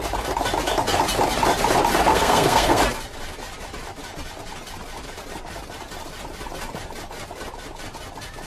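An army of soldiers beating swords and spears against their shields: a loud, dense clatter for about three seconds, then dropping to a quieter, steady din.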